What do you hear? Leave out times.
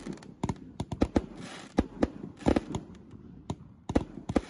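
Ten 1.2-inch roman candles firing together: a rapid, irregular string of launch thumps and popping bursts, with a few brief lulls.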